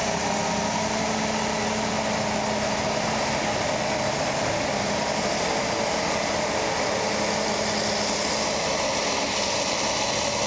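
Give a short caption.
Claas Jaguar forage harvester running steadily under load, its engine and chopper cutting and blowing grass with a direct-cut header, with a tractor engine running alongside.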